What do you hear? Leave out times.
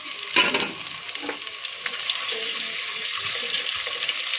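Sliced onions sizzling as they fry in hot oil in a metal pot, with a few knocks of a spoon against the pot.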